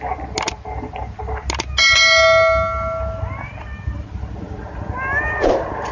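A sharp metal clang that rings on and fades over about a second and a half, followed by a cat meowing twice in short calls that rise and fall in pitch.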